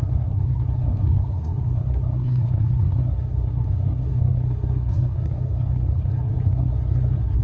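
Boat motor running steadily at low speed, a constant low hum with no change in pitch.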